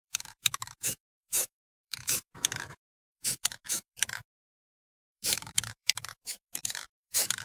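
Aerosol spray-paint can spraying lighter OD green base coat onto a shotgun's magazine tube, faint and in many short bursts.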